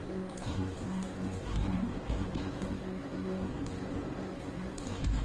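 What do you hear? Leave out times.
Computer keyboard keys and mouse buttons clicking now and then at irregular intervals, over a steady low hum: shortcut keys and clicks while editing a mesh in a 3D program.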